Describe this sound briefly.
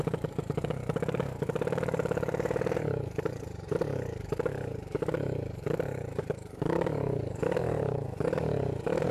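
Drag motorcycle's engine ridden hard with an open exhaust.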